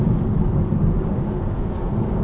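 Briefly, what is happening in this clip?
Steady low road and tyre rumble inside the cabin of a moving Tesla Model 3 Performance, an electric car, so no engine note is heard.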